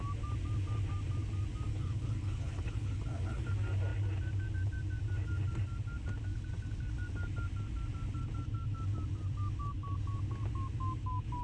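Glider variometer beeping rapidly, its pitch rising over the first few seconds and sinking back after about ten, the sign of the glider climbing in lift, faster and then more slowly. Steady airflow rush in the cockpit beneath it.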